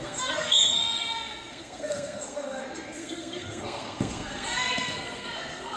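A referee's whistle blows sharply about half a second in, starting the wrestling bout. Voices shout in the echoing gym, and a thud on the mat comes about four seconds in.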